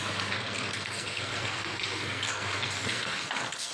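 Automatic rotary soda filling and capping machine running: a steady hiss over a low hum, with scattered light clinks and clicks.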